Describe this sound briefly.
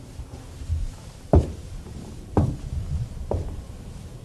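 Slow, heavy footsteps going down carpeted stairs.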